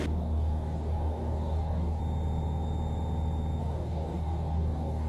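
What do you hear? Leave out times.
Piper PA-28's piston engine and propeller droning steadily, heard inside the cockpit.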